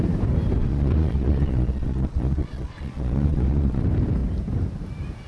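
Wind buffeting a camcorder's microphone: a loud, uneven low rumble that swells and dips for the whole stretch.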